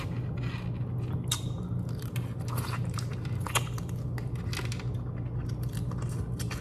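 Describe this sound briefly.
Close-miked chewing and biting of broiled head-on shrimp: scattered sharp crunches and clicks from the mouth, over a steady low hum.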